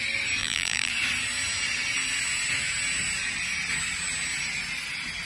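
Strong 90 micromotor handpiece spinning at high speed, a steady high-pitched whine set by the control box's speed dial. Near the end the pitch begins to fall as the speed is turned down.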